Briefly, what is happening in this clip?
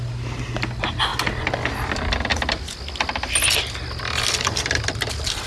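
Handling noise from a phone held close in the hand: scattered clicks, taps and rustles over a low steady hum.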